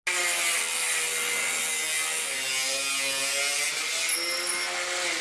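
Angle grinder with an abrasive cut-off wheel cutting through a steel drill bit: a loud, steady grinding over the motor's whine, which dips and rises in pitch as the wheel is loaded. It starts abruptly about a quarter second in.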